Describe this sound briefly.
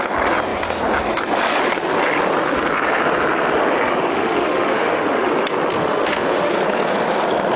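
Skateboard wheels rolling over rough asphalt, a steady gritty rolling noise, with sharp clacks now and then as the board pops and lands an ollie.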